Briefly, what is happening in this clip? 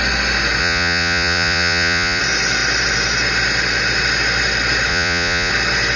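Vehicle engines idling steadily in a stopped traffic jam: a constant low engine hum under a steady hiss.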